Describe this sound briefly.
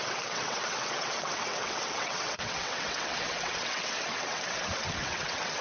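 Shallow mountain stream rushing steadily over rocks.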